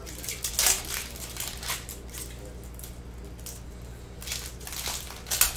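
Trading-card pack wrapper crinkling and tearing as it is opened by hand, with two louder bursts, one about a second in and one near the end.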